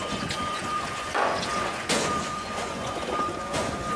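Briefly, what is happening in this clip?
Forklift engine running as it moves over temporary floor mats.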